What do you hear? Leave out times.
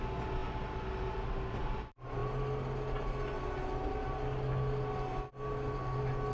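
Construction machine's engine running steadily with a whine, in three short clips cut together abruptly.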